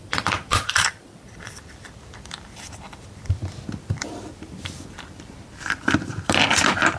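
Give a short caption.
Plastic Kinder Surprise toy capsule snapped open by hand with a few sharp clicks.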